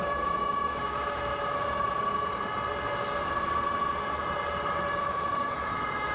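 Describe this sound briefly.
Sirens from RC model fire truck sound modules.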